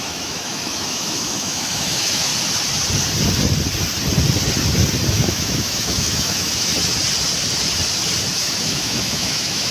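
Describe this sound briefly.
Muddy floodwater from a flash flood rushing down a stony gully, a steady loud rush of water.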